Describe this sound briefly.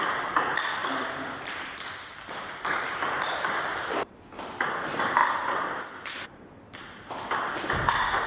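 Celluloid-style table tennis ball being hit back and forth in forehand flick drills.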